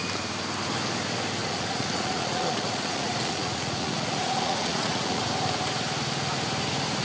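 Steady low outdoor rumble, like distant traffic, with a high, drawn-out whistle-like call that ends about half a second in.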